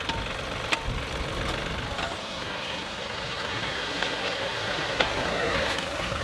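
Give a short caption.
John Deere 2038R compact tractor's diesel engine running as its front loader bucket digs and scrapes dirt in a trench.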